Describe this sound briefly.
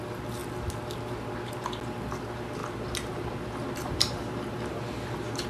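Close-miked mouth sounds of two people eating with their hands: scattered wet smacks and clicks of chewing and lips over a steady low hum.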